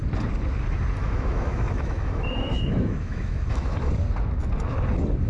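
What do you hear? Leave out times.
Downhill mountain bike at race speed on a dirt track: a steady rush of wind and tyre noise with frequent knocks and rattles over bumps.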